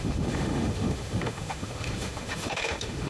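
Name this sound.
wind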